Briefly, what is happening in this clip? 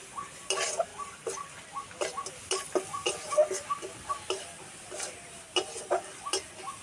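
Metal spatula scraping and tapping against a steel kadai while stirring ground spices as they fry.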